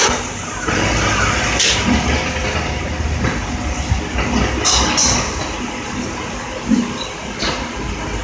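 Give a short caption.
Golf club heads striking balls at a driving range.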